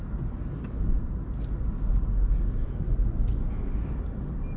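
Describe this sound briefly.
A Toyota Corolla 1.8 Hybrid driving, with a steady low road and tyre rumble and occasional light clicks.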